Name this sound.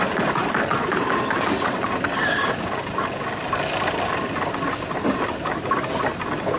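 clock mechanism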